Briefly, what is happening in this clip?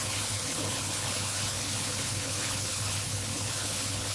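Spice paste and sliced sausage sizzling in a hot wok as they are stir-fried, with now and then the scrape of a wooden spatula, over a steady low hum.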